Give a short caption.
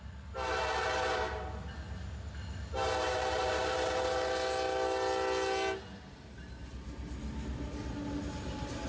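CSX freight train at a grade crossing: the lead diesel locomotive's air horn gives a short blast.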